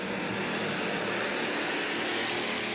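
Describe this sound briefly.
A pack of six sportsman-division stock cars racing around a paved oval.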